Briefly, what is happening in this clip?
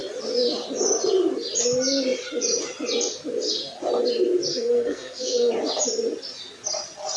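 Birds calling: low, wavering cooing with many short, high chirps repeating over it.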